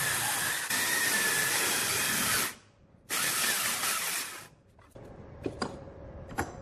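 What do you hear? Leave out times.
Handheld corded circular saw cutting along a wood slab, a steady high blade whine over the cutting noise.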